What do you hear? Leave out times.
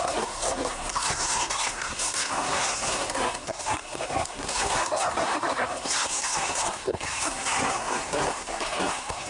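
Mouthfuls of soft, pink-flavoured freezer frost ice being chewed: a dense, continuous run of crisp crunching and crackling.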